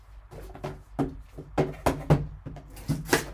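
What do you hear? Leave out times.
Hands unwrapping and opening a shrink-wrapped cardboard trading card box: plastic wrap crinkling and tearing, cardboard sliding and tapping, and the foam insert being handled, in irregular sharp crackles and rustles.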